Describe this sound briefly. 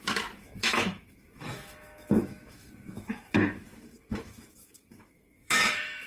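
Wooden rolling pins knocking and clattering against a tabletop as yufka dough is rolled out by hand: a string of irregular sharp knocks.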